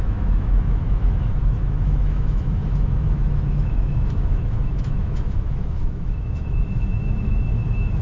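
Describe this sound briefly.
Steady low engine and road rumble of an RV heard from inside its cab while driving in city traffic.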